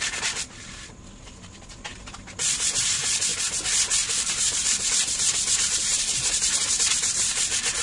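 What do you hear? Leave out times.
Hand sanding of a finger-jointed rubberwood panel: sandpaper rubbed back and forth in quick, scratchy strokes.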